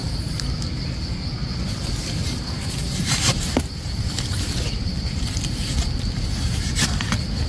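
Rustling and scraping of soil and leaf litter as termite mushrooms are dug and pried out of the ground, with one sharp click about three and a half seconds in. A steady high insect drone runs underneath.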